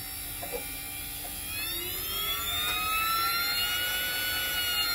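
Arjo patient-lift 24 V DC motor with its gear-reduction transmission, running on a bench power supply. Its whine rises in pitch about two seconds in as the supply voltage is turned up toward 24 V, then holds steady. The transmission sounds perfect, with no clunking from the gears.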